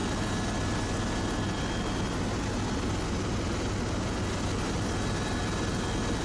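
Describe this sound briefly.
Eurocopter EC130 helicopter heard from inside the cabin in cruising flight: its main rotor and Turbomeca Arriel 2B1 turboshaft engine make a loud, unchanging low drone with a rushing noise over it and a few faint steady high tones.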